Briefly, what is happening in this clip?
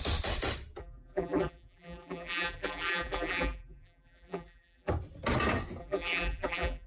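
Small flat bar (hive-tool type), its edge sharpened and used as a scraper, scraping old glue residue and stuck bits of wood off wooden strips: runs of quick rasping strokes with short pauses between.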